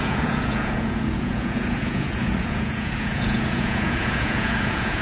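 Steady outdoor background noise with a low, even hum and no distinct event.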